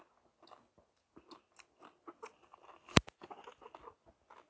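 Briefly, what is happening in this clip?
A man chewing and crunching mouthfuls of spicy green papaya salad and rice noodles, with scattered small clicks and smacks.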